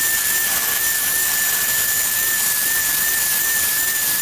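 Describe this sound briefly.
Cordless drill-driver running steadily as a makeshift lathe, spinning a brass workpiece in its chuck against a hand file: a constant high motor whine with a slight waver, over the hissing rasp of the file on the turning brass.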